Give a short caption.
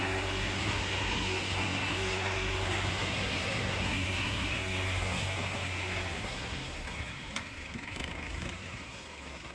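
Tractor's diesel engine idling with a slow, regular thump.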